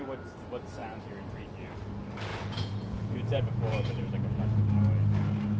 being interviewed by Sam Harnett for KQED program / California report / about field recording and Aporee while recycling beer bottles .. $6.57 received
CA, USA, 25 March 2015